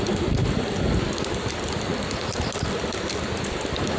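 Wood fire crackling, with sharp pops scattered through over a low rumble, two of them louder, about half a second and two and a half seconds in.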